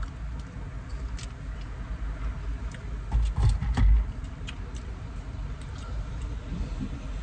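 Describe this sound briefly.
Steady low hum inside a car cabin.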